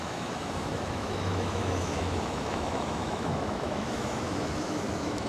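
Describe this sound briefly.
Street traffic: cars passing close by over a steady wash of road noise.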